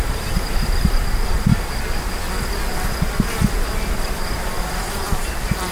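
An insect's steady high-pitched trill, over a low rumble with a few short soft thumps.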